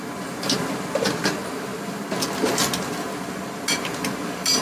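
Spoon and wooden spatula clicking and scraping against a steel pot as salt is added and thick mutton curry masala is stirred. There are a few scattered sharp clicks, the loudest group near the end.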